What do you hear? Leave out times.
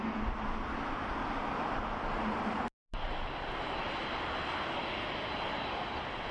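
Boeing 747 jet engines running at taxi power as the airliner rolls along the taxiway: a steady rushing roar with a thin high turbine whine.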